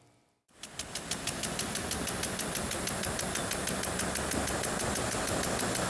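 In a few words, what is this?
machine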